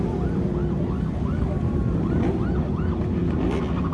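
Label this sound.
siren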